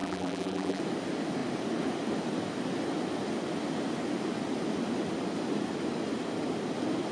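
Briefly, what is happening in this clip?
Whitewater river rapids below a waterfall, a steady, unchanging rush of water.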